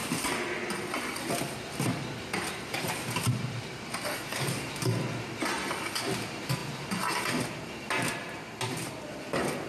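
Concrete block making machine at work: a steady machine noise under a series of irregular metallic knocks and clanks, one or two a second.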